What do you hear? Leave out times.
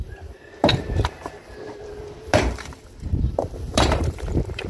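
Pickaxe striking rocky ground and stones, breaking them up.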